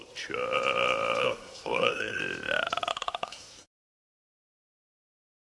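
A woman's voice making an ugly, gurgling "chuuurple" sound three times in imitation of churning flood water, the last one breaking into a rapid flutter. It cuts off to dead silence about three and a half seconds in.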